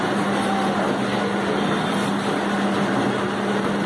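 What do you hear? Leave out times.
Semi-automatic ROPP cap sealing machine running with a steady electric motor hum, its capping head spinning continuously, and a few light clicks as bottles are capped.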